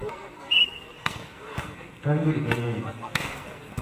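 A referee's whistle gives one short blast about a second in, signalling the serve. A few sharp slaps of hands striking a volleyball follow, with loud shouting from players and spectators.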